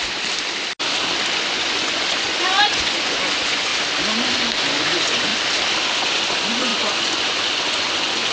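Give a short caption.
A small woodland stream running over rocks, a steady rush of water.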